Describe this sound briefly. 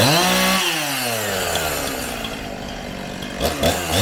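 Two-stroke chainsaw cutting wooden planks into firewood, its engine revving up and falling back again and again, with steadier running between the revs.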